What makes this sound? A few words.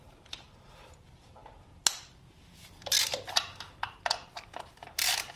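ratchet wrench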